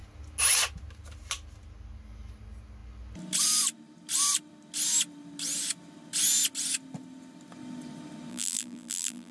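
Power drill with a 3 mm bit run in a string of short bursts from a little under three and a half seconds in, reaming out the printed screw holes of a 3D-printed plastic part to clean them up.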